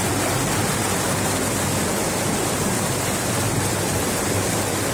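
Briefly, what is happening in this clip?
Rushing of a flooded river.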